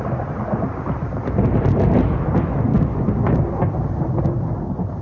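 Thunderstorm: thunder rumbling with rain, starting abruptly and growing louder about one and a half seconds in, with several sharp cracks through it.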